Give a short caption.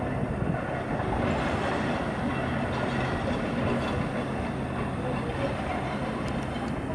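Construction machinery on a building site running steadily: a continuous mechanical drone with a low hum and a few faint knocks.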